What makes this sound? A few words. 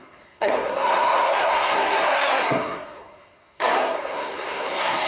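plastering trowel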